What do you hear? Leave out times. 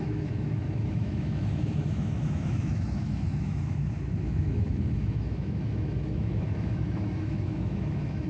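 Loaded tank cars of a unit crude-oil train rolling past at speed: a steady, loud rumble and rattle of steel wheels on the rails, with a steady tone running through it.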